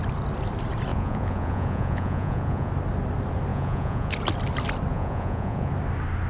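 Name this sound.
water splashing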